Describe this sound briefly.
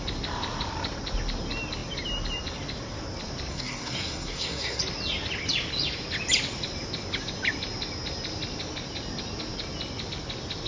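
Bush ambience: insects trill steadily in a fast, even ticking.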